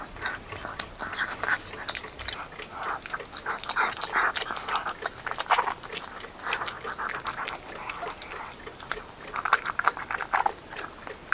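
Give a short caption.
A small dog eating from a steel bowl.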